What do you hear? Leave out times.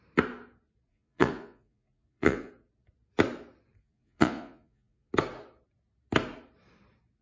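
Fat Brain Toys Dimpl Pops fidget board.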